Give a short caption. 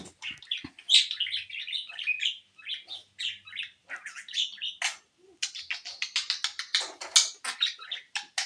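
Budgerigar chattering in bursts of chirps and warbles, with sharp little clicks as it pecks at a bare toe.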